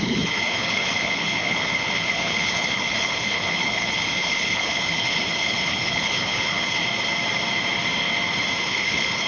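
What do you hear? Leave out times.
F-16 jet engines running on the ground: a steady, loud, high turbine whine with a few fixed tones.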